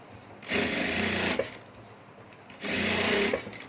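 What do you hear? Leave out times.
Single-needle lockstitch sewing machine fitted with a gathering foot, stitching along a ruffle strip to gather it. It runs in about a dozen stop-start bursts.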